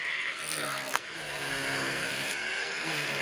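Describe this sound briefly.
One pickaxe strike into rocky ground.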